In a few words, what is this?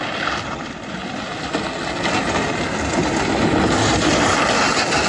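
tyres on gravel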